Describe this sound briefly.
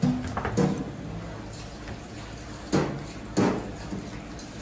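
Meat cleaver chopping raw meat on a thick wooden butcher's block: sharp chops at an uneven pace, in clusters separated by short pauses.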